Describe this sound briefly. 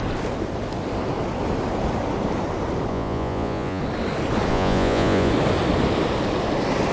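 Gulf surf breaking and washing up the beach, with wind buffeting the microphone.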